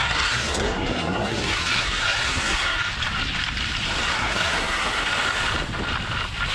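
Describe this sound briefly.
Wind rushing and buffeting over the microphone of a camera carried downhill by a moving skier, with the hiss and scrape of skis sliding over packed snow.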